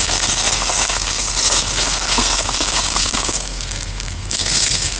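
Rustling, crinkling handling noise around a Roomba e5 robot vacuum, with a brief louder crackle about four and a half seconds in.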